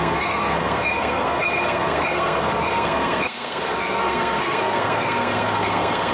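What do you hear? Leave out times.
Tri-Rail diesel commuter train, locomotive and bilevel passenger coaches, rolling past close by: a steady loud din of engine and wheels on rail.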